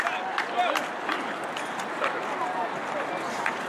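Scattered, irregular handclaps and hand slaps from players, over indistinct chatter of several voices.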